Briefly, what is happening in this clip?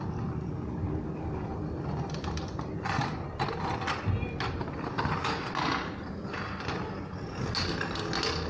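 Scattered clacks and knocks of a stunt scooter on a tarmac street: wheels rattling over the rough surface and the deck and bars knocking down during tricks.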